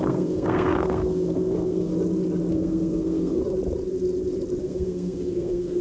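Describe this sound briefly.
Wind on the microphone of a camera riding on a moving e-bike: a steady low rumble with a droning hum that shifts slightly in pitch, broken by a few brief dropouts.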